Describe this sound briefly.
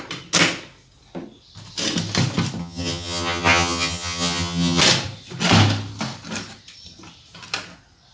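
Plastic cabinet and speaker housing of a Philco micro system being handled on a workbench: irregular clicks, knocks and rattles of hard plastic and parts.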